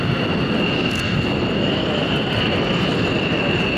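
Aircraft engine running steadily: an even rushing noise with a constant high-pitched whine over it.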